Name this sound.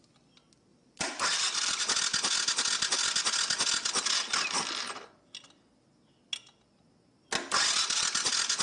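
motorcycle starter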